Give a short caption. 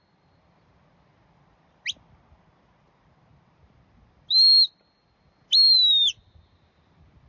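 Sheepdog handler's whistle commands to a working dog.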